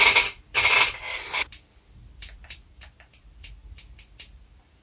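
Hair rustling twice as a comb is worked through a lock, then about nine quick snips of non-professional scissors cutting hair.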